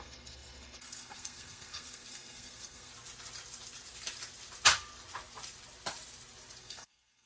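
Scattered light clicks and taps over a faint hiss, with one sharp click about four and a half seconds in. The sound cuts off suddenly near the end.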